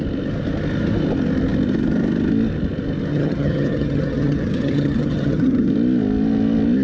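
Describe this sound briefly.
Enduro dirt bike engine ridden hard off-road, its pitch rising and falling over and over as the throttle is opened and closed.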